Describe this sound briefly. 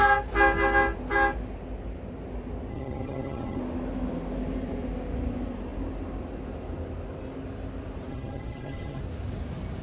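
Freight diesel locomotive air horn sounding.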